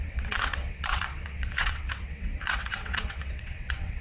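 A plastic 3x3 Rubik's cube being turned by hand, its layers giving a string of faint clicks, about six in four seconds.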